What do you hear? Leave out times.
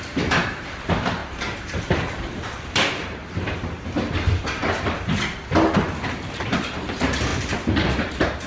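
Heavy hail pelting a window and house: many irregular hard knocks of hailstones striking the glass, over a steady rushing noise of the storm.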